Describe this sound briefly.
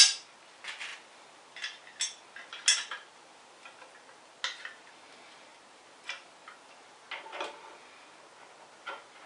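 Irregular metallic clicks and clinks of hand tools and metal parts as brackets are fitted to the motorcycle frame.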